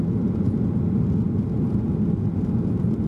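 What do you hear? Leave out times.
Cabin noise inside a Boeing 737-800 climbing after takeoff: the CFM56 engines and the airflow make a steady low rumble with a faint hum above it, heard from a rear window seat.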